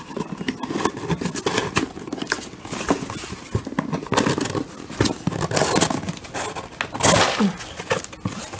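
Cardboard shipping box being torn and pulled open by hand: irregular scraping, tearing and flap-bending noises, with a rustle of crinkle-cut paper filler once the box is open. The loudest tear comes about seven seconds in.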